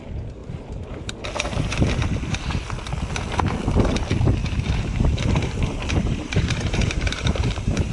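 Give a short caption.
Calibre Bossnut mountain bike descending a dirt and stony forest trail: tyres rolling over dirt and stones, with many small knocks and rattles from the bike over the bumps and wind buffeting the microphone.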